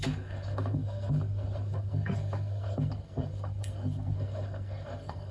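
Treadmill incline gearmotor running slowly under power, a low steady hum with scattered faint ticks. It is turning its limiter cam back off the limit-switch button.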